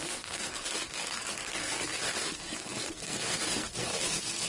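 Clear plastic wrap crinkling and rustling, in irregular bursts, as it is pulled off a rolled canvas by hand.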